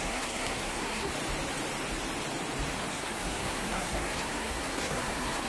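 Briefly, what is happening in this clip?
Steady, even rushing of water, unbroken and at one level throughout.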